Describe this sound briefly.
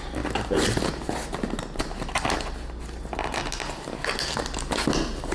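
Hands handling a small cardboard shipping box and picking at its packing tape: scratchy rustling and crinkling, with a few sharp knocks.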